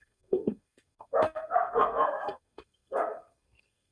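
A dog barking: short barks about half a second in and near the end, with a longer run of barking around the middle.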